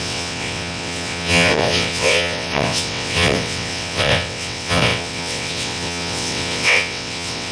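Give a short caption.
Aloo tikkis coated in crushed Maggi noodles deep-frying in hot oil in a pan: a steady sizzle throughout.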